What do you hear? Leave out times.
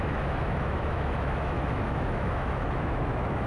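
Light aircraft's propeller engine droning steadily in flight, with rushing airflow, heard from on board.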